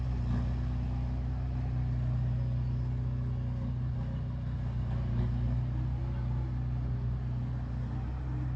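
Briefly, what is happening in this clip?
Heavy diesel engine running steadily at a low, even pitch, with slight rises and falls in speed.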